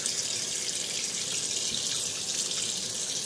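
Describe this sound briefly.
Kitchen faucet running in a steady stream onto raw pork spare ribs in a stainless steel sink.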